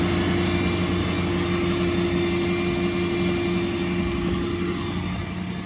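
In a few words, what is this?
diesel engine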